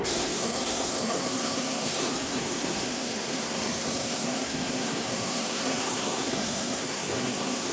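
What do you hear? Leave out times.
Spray gun laying down black ground coat.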